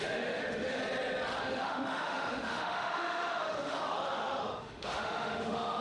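A crowd of men chanting the refrain of a Shia noha (lamentation) together in unison, with a brief break about four and a half seconds in.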